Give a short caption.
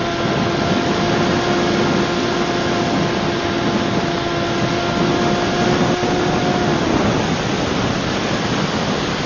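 Bixler 3 RC plane's electric motor and propeller whining, shifting up and down in pitch a few times with the throttle, over a constant rush of wind on the onboard camera.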